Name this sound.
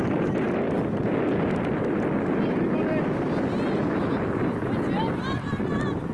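wind noise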